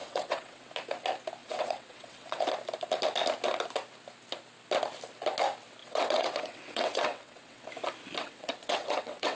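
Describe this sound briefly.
A dog nosing at a plastic treat puzzle toy, working its caps and compartments, giving irregular bursts of plastic clacking and scraping with a few louder knocks.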